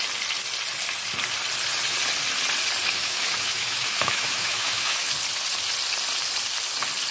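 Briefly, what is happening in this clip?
Flour-dusted chicken wings deep-frying in hot oil in a wok: a steady bubbling sizzle of the oil around the pieces.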